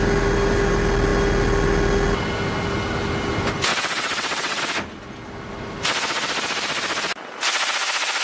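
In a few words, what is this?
machine gun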